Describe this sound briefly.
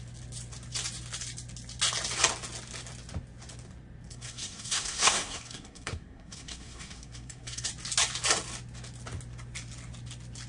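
Topps Chrome baseball card foil packs being torn open and crinkled by hand, one after another.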